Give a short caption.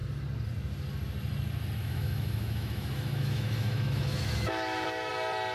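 Lake State Railway diesel-electric locomotives running with a steady low engine rumble as they pass slowly.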